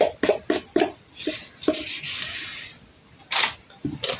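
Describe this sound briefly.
Spackle being piped and worked onto a foam cake top by hand: a soft scraping rub comes and goes, with two runs of quick light taps.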